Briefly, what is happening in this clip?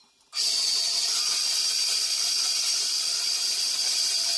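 Horizontal metal-cutting band saw running and cutting through a flat steel bar.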